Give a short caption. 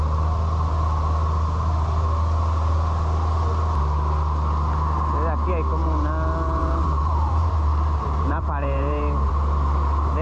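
Yamaha Libero 125's single-cylinder engine running steadily at low speed on a rough road.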